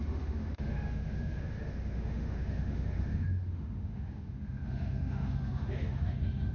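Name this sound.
ferry engine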